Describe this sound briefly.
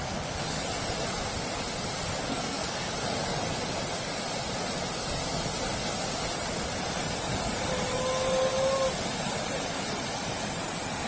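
Rocky river rapids rushing steadily over boulders, a continuous even wash of white water.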